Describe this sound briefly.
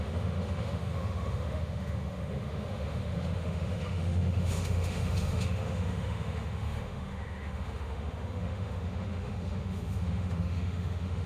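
Diesel engines of a Case IH sugarcane harvester and a New Holland 3630 tractor towing an infield trailer, running steadily under load with a low hum.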